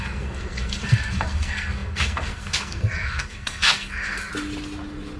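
Crows cawing a few times in the background, over rustling and light knocks from a wet puppy being rubbed down with a cloth.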